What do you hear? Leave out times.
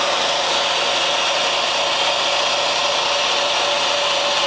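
Mazak SQT 250MY CNC turning center running: a steady mechanical hum with a constant motor whine.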